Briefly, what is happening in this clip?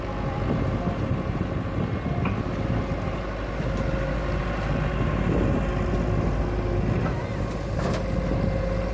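Kato HD450SEV hydraulic excavator's diesel engine running under load while it digs and swings soil, with a few sharp knocks and clanks.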